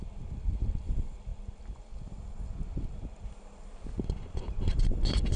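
Wind buffeting a handheld camera's microphone as an uneven low rumble, with knocks and rubbing from hands handling the camera over the last second or so.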